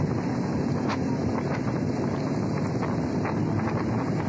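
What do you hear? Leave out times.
Motorcycle engine running at road speed, its pitch rising and falling with the throttle, under heavy wind noise buffeting the microphone.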